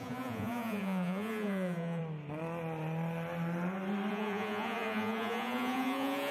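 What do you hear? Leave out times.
Rally car engines revving hard as one car after another brakes into a hairpin and accelerates out.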